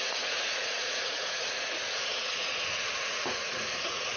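Sprouted moong, diced potato and tomato sizzling steadily in hot oil in a pressure cooker while being stirred with a wooden spatula, with a couple of faint taps.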